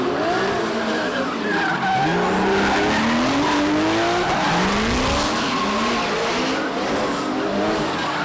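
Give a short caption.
Drift cars sliding together, their engines revving up and down again and again over tyre squeal.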